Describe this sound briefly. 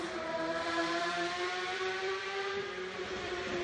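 Superbike engine at high revs under hard acceleration.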